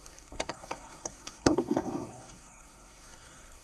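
Scattered sharp clicks and knocks as a just-caught largemouth bass is grabbed from the water and handled to unhook it, with one loud knock a little over one and a half seconds in.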